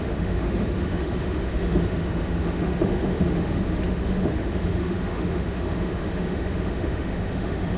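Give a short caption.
Stadler Class 755 FLIRT bi-mode train running under diesel power, heard from inside beside its engine power pack: a steady running rumble with a faint engine hum.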